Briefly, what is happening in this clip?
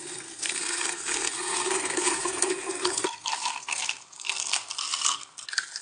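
Liquid poured in a stream into a plastic container holding a rusty knife blade, splashing as it fills. The blade is being submerged in rust remover.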